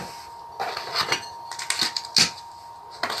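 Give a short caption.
Orange plastic bowl knocking and scraping on a ceramic plate as it is turned over and pressed down onto a heap of powder: a few sharp knocks.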